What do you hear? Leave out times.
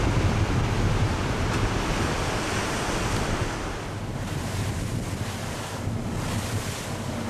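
Wind buffeting the microphone over the wash of sea waves.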